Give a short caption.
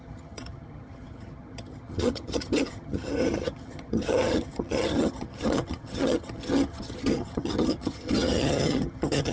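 Leftover paint being scraped off the surface of a laser-engraved white ceramic tile.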